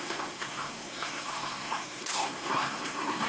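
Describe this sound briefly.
Dog eating dry kibble from a bowl: faint, irregular crunches and clicks, with a few louder crunches.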